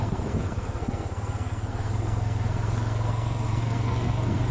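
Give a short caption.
Motorcycle engine running steadily while riding along a rough dirt road, with a constant low hum mixed with wind and road rumble.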